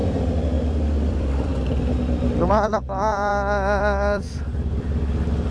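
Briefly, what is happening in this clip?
Honda CB650R's inline-four engine heard from the rider's seat while riding in traffic, its pitch rising and falling over and over as it is revved and eased off through the gears. The throttle body and fuel injectors are freshly cleaned and the spark plugs new iridium ones.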